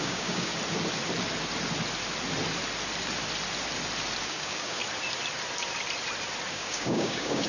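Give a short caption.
Steady rain falling, with low rumbles that swell and fade.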